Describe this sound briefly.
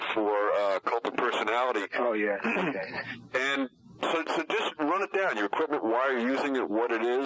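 Only speech: a man talking without a break in a cassette-recorded interview, the sound narrow and thin like a tape or radio voice.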